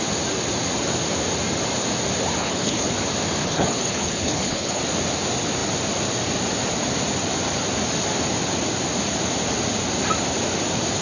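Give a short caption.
Waterfall rushing: a steady, unbroken noise of falling water that holds an even level throughout.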